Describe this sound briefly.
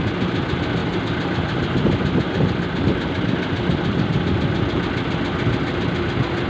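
A fishing boat's engine running steadily, a loud, even chugging rumble.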